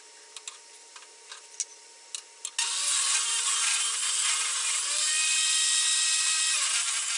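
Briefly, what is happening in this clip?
Table saw ripping hardwood boards to width.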